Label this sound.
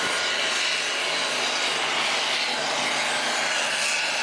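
tractor engine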